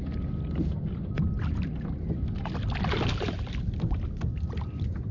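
Steady low rumble of wind and water around a plastic fishing kayak, with irregular sharp clicks and knocks from handling the rod and reel. A brief rush of noise comes about three seconds in.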